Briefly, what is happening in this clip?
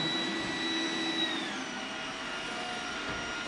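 iRobot Roomba 980 robot vacuum running with a steady motor whine.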